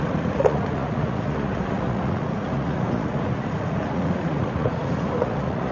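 Steady background noise with a few faint taps and knocks from a wooden ruler and marker being worked against a whiteboard, the clearest about a second in.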